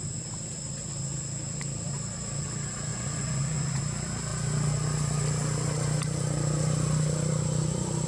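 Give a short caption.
A steady low mechanical drone, like a motor running.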